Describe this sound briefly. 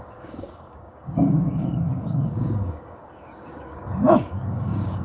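A hound dog grumbling and bay-barking in three long, low, rumbling stretches, with a short, sharper bark just before the last one. It is the dog's wary complaint at something unfamiliar in the yard.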